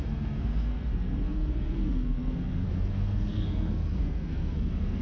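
City street traffic: cars running and passing close by, with a steady low rumble and engine hum.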